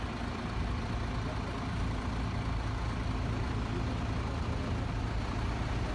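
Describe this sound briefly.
Buses and other road traffic passing on a street, engines running steadily.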